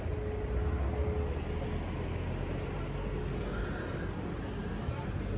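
Street traffic rumbling as a Rolls-Royce Cullinan moves off slowly and passes close by, its twin-turbo V12 barely heard under the tyre and road noise; the low rumble swells about half a second in, then stays steady.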